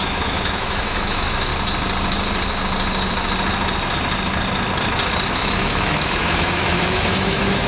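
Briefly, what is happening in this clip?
Diesel engine of a Volvo fire engine running as the truck pulls out and drives off.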